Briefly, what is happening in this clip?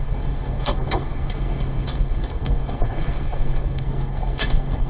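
Scattered sharp plastic clicks and taps as the plastic front panel of an Anritsu MS610C spectrum analyzer is pressed and fitted back onto the instrument, over a steady low hum.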